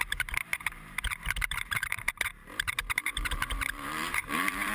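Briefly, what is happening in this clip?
Honda CRF250R's single-cylinder four-stroke engine revving up and falling back again and again as the bike is ridden hard round a motocross track, heard from on board over a steady rushing noise.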